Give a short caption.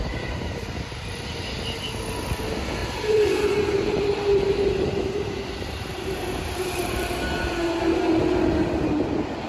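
JR West 221 series electric train running past.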